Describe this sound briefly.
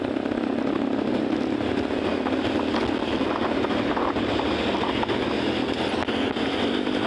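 Steady running noise of a motorcycle being ridden through city traffic: the bike's engine and the traffic around it, with no break.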